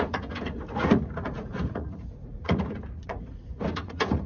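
Car wiring harness being pushed through a hole in a trunk lid: irregular short clicks, scrapes and rustles as the plastic connectors and cable rub against the sheet metal.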